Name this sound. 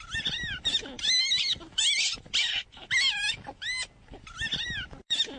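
puppy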